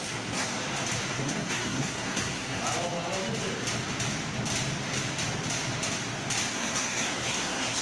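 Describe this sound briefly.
Fast, steady drumming for a fire-knife dance, over a noisy crowd.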